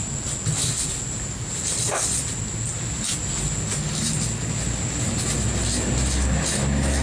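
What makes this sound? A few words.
rustling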